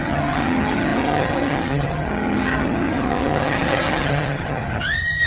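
Car engine revving hard as the car accelerates from a standstill, heard from inside the cabin; its pitch climbs steeply, drops at a gear change about one and a half seconds in, then climbs again. Near the end a short high squeal rises and falls.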